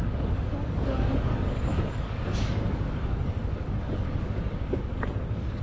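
Riding noise from a Yamaha Aerox scooter under way: a steady low rumble of wind on the microphone mixed with engine and road noise, with a couple of faint brief ticks.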